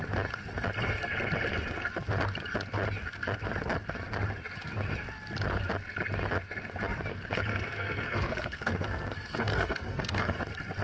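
Dragon boat racing at full pace: paddle blades splashing into the water stroke after stroke, with the boat rushing through the water and wind buffeting the stern-mounted action camera's microphone.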